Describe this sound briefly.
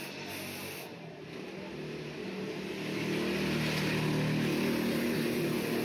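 Motorcycle wheel hub spinning on a motor-driven shaft.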